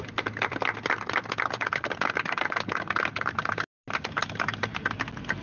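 Small crowd applauding: many overlapping hand claps, dense and irregular, briefly cut out about three and a half seconds in.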